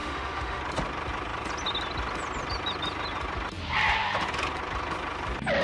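A vehicle-like engine noise running steadily, with two louder surges about three and a half and five and a half seconds in.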